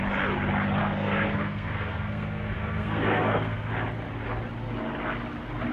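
P-51 Mustang's Packard Merlin V-12 engine and propeller running steadily as the fighter flies aerobatics overhead, the engine note rising near the end.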